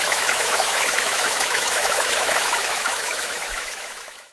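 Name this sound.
stream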